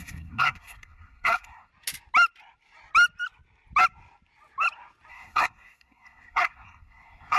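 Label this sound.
dog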